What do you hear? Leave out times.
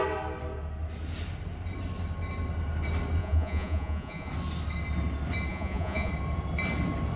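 CSX diesel locomotive sounding its horn in the grade-crossing pattern, long, long, short, long, as it runs up to a road crossing. Its engine rumbles steadily beneath the blasts, with wheel and rail noise as it rolls past.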